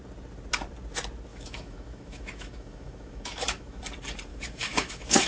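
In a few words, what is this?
jewelry handling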